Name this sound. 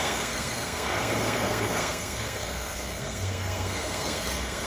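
cutting torch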